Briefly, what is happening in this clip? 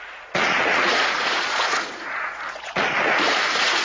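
Gunfire.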